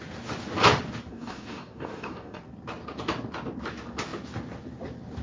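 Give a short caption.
Whirlpool WFO3P33DLXUK dishwasher in its main wash: water spraying and sloshing inside the tub as a steady wash, with irregular louder swooshes.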